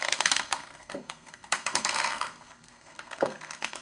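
A dull blade scraping along the cut edge of an aluminum bottle piece, trimming off the burrs in quick scratchy strokes, in three bursts about a second apart.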